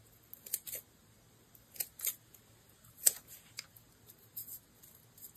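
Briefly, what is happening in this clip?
Scissors snipping through thin plant stems.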